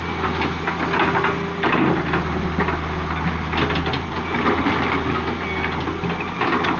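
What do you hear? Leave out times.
Hitachi hydraulic excavator's diesel engine running steadily while the machine digs into an earth bank.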